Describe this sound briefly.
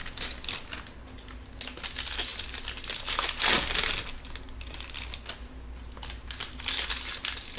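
Topps Chrome baseball card-pack wrappers crinkling and rustling in the hands as packs are opened and handled, in bursts on and off.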